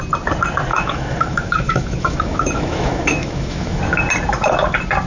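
Paintbrush being rinsed in a glass jar of water: a quick run of small clinks of the brush against the glass with light sloshing, then a few more clinks about three and a half seconds in.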